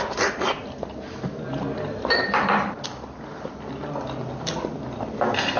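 Tableware clinking: metal utensils tapping and scraping against ceramic dishes and cups, with scattered light knocks and one ringing clink about two seconds in.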